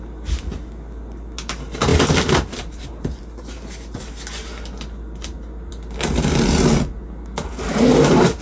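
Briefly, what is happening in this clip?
A taped cardboard shipping box being opened by hand: tape cut and pulled off, the cardboard scraping and rustling in short separate bursts.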